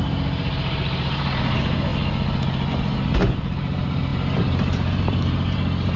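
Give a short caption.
A fishing boat's engine running steadily, a low drone.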